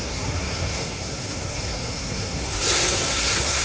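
Fish sizzling in hot oil over a wood fire: a hiss that starts suddenly about three seconds in and keeps going, over a low steady rumble.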